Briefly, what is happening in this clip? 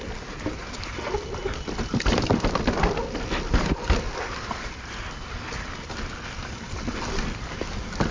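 Specialized Stumpjumper Evo mountain bike ridden down a dirt trail: tyres on the ground and the bike rattling over rough terrain in a dense, irregular run of clicks and knocks.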